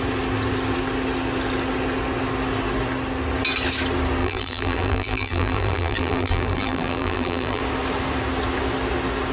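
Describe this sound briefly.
Tofu and vegetables sizzling in a stainless steel pan, with a metal spatula scraping and knocking against the pan.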